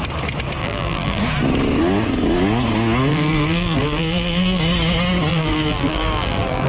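Yamaha YZ125's two-stroke single-cylinder engine at full throttle under a riding load. The note climbs in several quick sweeps about one and a half seconds in, holds high and fairly steady, then climbs again near the end.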